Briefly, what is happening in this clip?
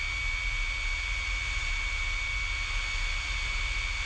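F-100 Super Sabre's J57 turbojet running at a constant setting: a steady high whine over a deep rumble and rushing hiss.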